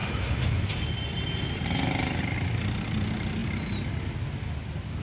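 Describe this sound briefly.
Street traffic with diesel jeepney and motor-tricycle engines running close by: a steady low rumble.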